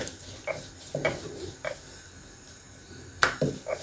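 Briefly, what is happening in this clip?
Wooden rolling pin rolling out a thin round of maida dough on a round wooden board: soft rolling and rubbing broken by irregular light knocks of wood on wood, with a few louder knocks.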